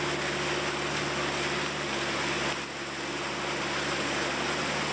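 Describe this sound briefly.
Riverboat engine running at a steady pitch under a rush of wind and water noise.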